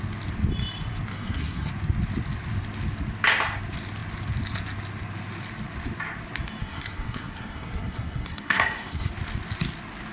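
Plastic courier mailer bag crinkling and rustling as it is handled and slit open with a kitchen knife, with two brief louder tearing sounds, one about a third of the way in and one near the end.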